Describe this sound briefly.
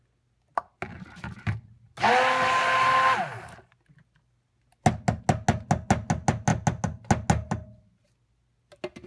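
Stick blender mixing additives into soap-making oils in two bursts.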